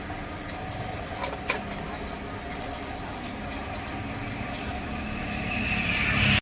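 Steady low background rumble with one light tap a little under two seconds in. A hiss rises near the end, then the sound cuts off abruptly.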